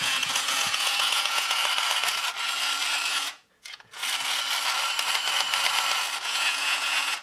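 OfficeWorld Autofeed electric pencil sharpener's motor running in two spells of about three and a half seconds each, with a short break in the middle. The 7.5 mm drawing pencil pressed to its opening is too thick for the sharpener to draw in.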